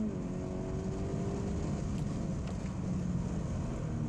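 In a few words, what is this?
car exhaust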